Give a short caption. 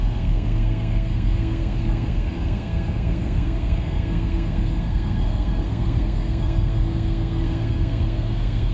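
A loader-mounted Larue snowblower and heavy diesel engines running steadily while snow is blown into a dump truck, with a steady droning hum.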